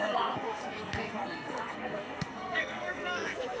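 A soccer ball struck once with a sharp thud about a second in, over scattered voices on the sideline.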